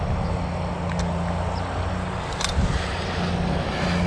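Wind buffeting the action camera's microphone, a steady low rumble, with a sharp click about two and a half seconds in.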